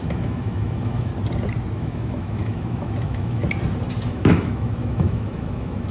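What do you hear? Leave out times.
Knife work on a deer's antlered skull plate: quiet trimming of meat from the bone, broken by a few sharp knocks as the antlers and knife strike the work table.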